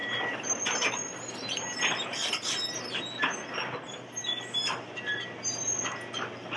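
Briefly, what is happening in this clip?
Komatsu hydraulic excavator moving and dropping large quarry stone: its diesel engine runs steadily under a constant clatter of rocks knocking together, with high squeals and scrapes of the steel bucket grinding on stone.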